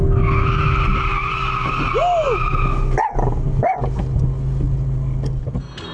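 Car tyres squealing under hard braking for about two and a half seconds over road and engine rumble, followed by a couple of brief sharp sounds.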